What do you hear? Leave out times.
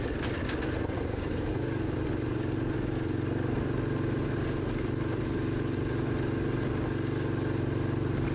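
A 2006 Arctic Cat 500 ATV's single-cylinder four-stroke engine running steadily while riding. Its pitch rises and falls a few times with the throttle.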